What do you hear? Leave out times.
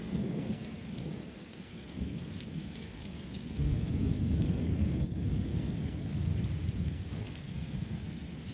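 Steady rain hiss with rolling thunder.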